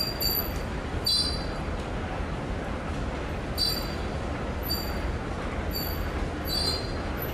neoscenes: Melbourne Central, Track 1
Melbourne VIC, Australia, 30 May 2011